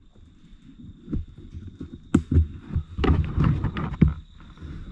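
Irregular thumps, scrapes and rustling of someone scrambling down rock and loose dirt, with a few sharp knocks, the sharpest about two seconds in and near the end. A faint steady high whine runs underneath.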